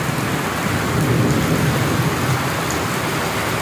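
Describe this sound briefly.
Steady heavy rain falling on brick paving, with a low rumble underneath that swells and fades.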